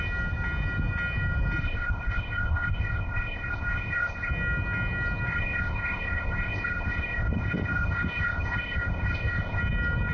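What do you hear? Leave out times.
Trains rolling: a freight train gives a steady low rumble with several steady high whining tones over it, while a light rail vehicle approaches on the next track.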